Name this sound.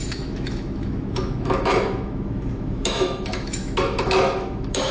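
wrench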